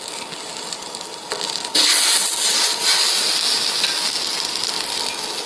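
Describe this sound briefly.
Marinated chicken drumsticks and red pepper sizzling on the hot grate of a Florabest charcoal table grill.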